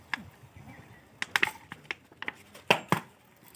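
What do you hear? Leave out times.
Scattered short taps and clicks as the air-filter mesh screen of a Bajaj Discover 100 is handled and cleaned with petrol.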